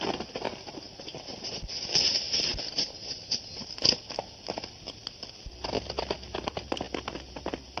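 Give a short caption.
Horse hoofbeats on a dirt road at a fast gait.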